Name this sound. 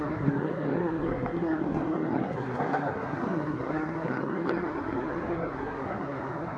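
street traffic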